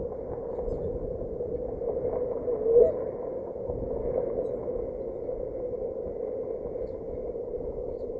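Wind buffeting an outdoor nest-cam microphone: a steady rushing noise, with one short louder sound about three seconds in.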